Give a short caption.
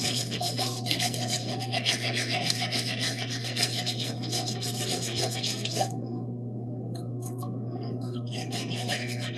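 Toothbrush bristles scrubbing teeth, a rasping back-and-forth that stops and starts with short pauses, over a steady low hum.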